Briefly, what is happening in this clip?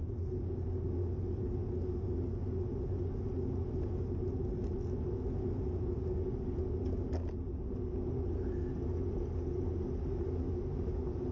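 Steady low rumble of wind buffeting a small action camera's microphone.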